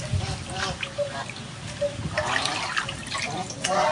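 Water splashing and dripping in a large aluminium basin as raw chicken wings are rinsed by hand and lifted out of the water, with irregular small splashes and drips.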